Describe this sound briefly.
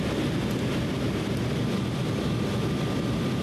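Steady cabin noise inside an Embraer E170 airliner in flight: the drone of its two GE CF34 turbofan engines and rushing airflow, deepest in the low range.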